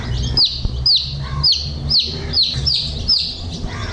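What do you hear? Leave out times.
Domestic chicks peeping: short, high, falling peeps in quick runs.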